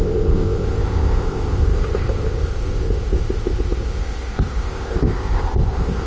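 Low engine and road rumble heard from inside a car as it slows onto the road shoulder and stops, with a few small clicks and knocks from the cabin.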